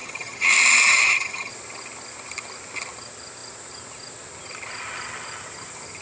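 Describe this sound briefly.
Crickets and other insects chirring steadily, with a faint run of evenly repeating chirps and a high, steady whine.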